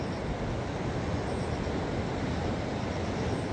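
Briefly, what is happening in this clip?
Sea surf washing in on the shore: a steady low roar with no separate wave breaks standing out.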